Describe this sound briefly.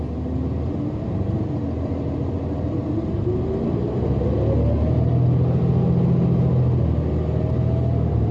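New Flyer XD60 Xcelsior articulated diesel bus heard from inside the cabin.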